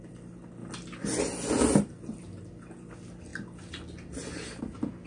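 Spicy cold noodles being slurped into the mouth: one long slurp about a second in, then a shorter, fainter one about three seconds later.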